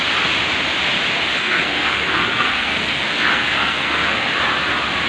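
Artificial rock waterfall in a planted exhibit, water falling and splashing in a steady rushing noise.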